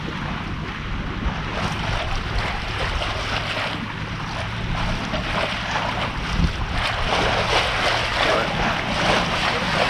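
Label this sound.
wind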